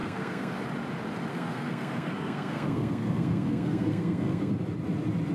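Steady car and road noise from a taxi under way, its low rumble growing fuller about three seconds in.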